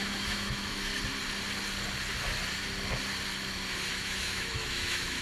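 Jet ski engine running steadily at speed across open water, with rushing water, wind on the microphone and a few short low thumps.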